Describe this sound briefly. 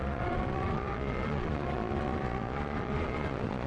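2006 Suzuki GSX-R 600's inline-four engine under way.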